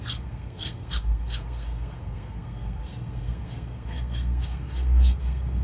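Cotton swab rubbing fountain pen ink back and forth across a paper card in short, faint strokes, about three a second.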